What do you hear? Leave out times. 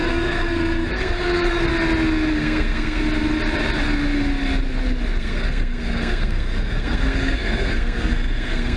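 Racing sidecar outfit's engine heard on board at race speed, revving hard. Its pitch climbs and drops several times as it accelerates out of corners and backs off for braking.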